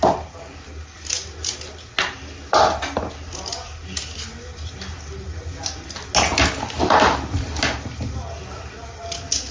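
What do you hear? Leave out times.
A knife trimming Brussels sprouts, with the sprouts dropping into a plastic bowl.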